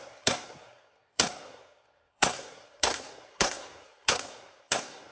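Unsuppressed Brownells WWSD 2020 AR-15 rifle in 5.56 NATO fired semi-automatically: about ten shots at an uneven pace, roughly one every half second to a second, each with a short echo.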